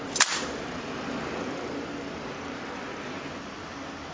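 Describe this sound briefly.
Honour guard rifle drill: sharp, irregularly spaced clacks and smacks as rifles are slapped, caught and grounded on the stone pavement and boot heels strike, some with a short ring. A steady low background rumble runs underneath.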